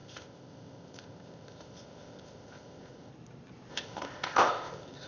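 Light clicks and taps of a long hex key working small brass threaded guides into a 3D-printed carbon-fibre nylon part, with a few sharper clicks about three and a half to four and a half seconds in.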